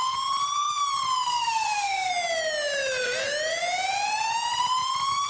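Fire engine's siren wailing in a slow rise and fall: it peaks about half a second in, sinks to its lowest about three seconds in, then climbs again.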